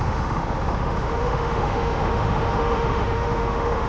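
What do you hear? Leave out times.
Motor scooter engine idling steadily while stopped, with road traffic.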